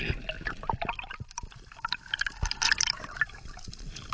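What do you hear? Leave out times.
Underwater water noise picked up by an action camera in its waterproof housing: muffled gurgling and sloshing.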